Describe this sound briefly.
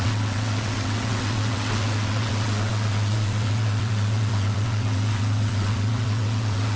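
Small boat's engine running steadily at speed as the boat planes across the water, with a constant low hum, water rushing past the hull and wind buffeting the microphone.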